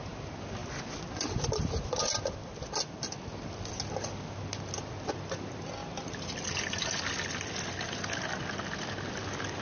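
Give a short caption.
Hot water from boiled acorns poured out of a metal camping pot into another metal pot, draining them as one step in leaching the acorns.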